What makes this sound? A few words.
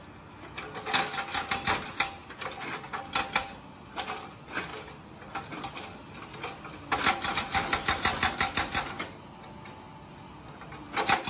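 hydraulic breaker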